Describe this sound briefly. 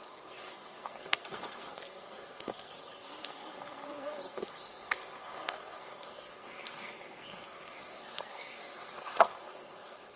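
Axe blows on wood.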